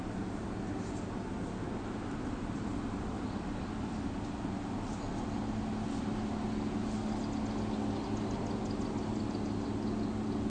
small microphones placed in the stone altar on Veliuona mound
Lithuania